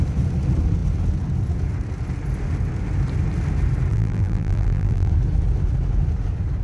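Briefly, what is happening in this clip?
Steady low rumble of a car driving on a wet road, heard inside the cabin: engine and tyre noise with no distinct events.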